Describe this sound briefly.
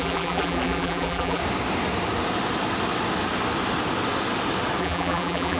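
Single-engine light aircraft's engine and propeller heard from inside the cabin, a loud steady drone and rush.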